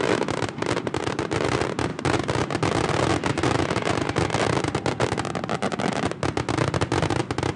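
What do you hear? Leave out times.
Fireworks.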